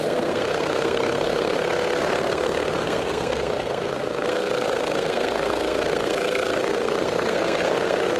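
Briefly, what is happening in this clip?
Rental go-kart's engine running loud and continuous right behind the driver.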